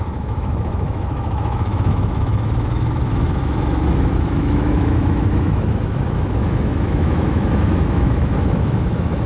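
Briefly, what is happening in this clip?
Royal Enfield Scram 411's single-cylinder engine running steadily under way, heard from the saddle.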